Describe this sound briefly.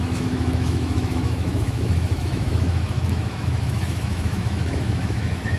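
Stick arc welding on a steel truck axle housing.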